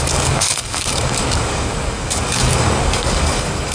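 Rustling and sharp clicks as a paracord fire kit with a carabiner and ferro rod is handled and set down on a rock among dry leaves, loudest in the first second with one sharp click, and more rustling near the end.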